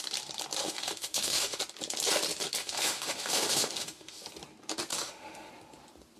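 Trading-card pack wrapper crinkling and being torn open by hand, a dense run of crackles that dies away a little under five and a half seconds in.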